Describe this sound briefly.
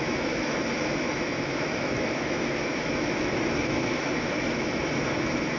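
Toyota race truck driving at speed: a steady drone of engine, tyre and wind noise picked up by a vehicle-mounted action camera, with a faint hum that barely changes pitch.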